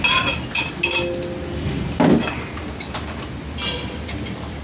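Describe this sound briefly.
Metal and glass parts of a small distillation column, copper plates, steel flanges and rods and a glass chimney, clinking and knocking together as they are handled. The knocks come singly and scattered, several with a short bright ring.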